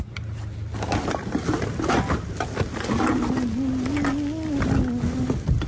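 Plastic trash bags and newspapers crinkling and rustling as they are rummaged through in a wheeled garbage cart, with many irregular crackles. About two and a half seconds in, a low wavering tone runs under it for a couple of seconds.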